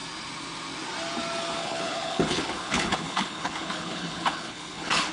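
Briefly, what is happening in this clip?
Neabot Q11 robot vacuum running as it drives out of its self-emptying dock: a steady motor whirr with a few held tones and scattered clicks and knocks.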